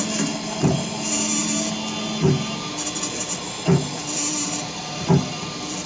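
An IC polishing machine's spindle-driven end mill grinds across the chips on a circuit board in repeated passes during a final cleaning cut. A low knock comes about every one and a half seconds, each paired with a short burst of high, gritty hiss over a steady machine hum.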